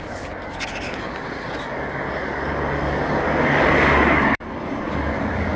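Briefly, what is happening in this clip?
Street traffic: a car passing close.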